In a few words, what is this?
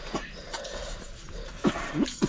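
animal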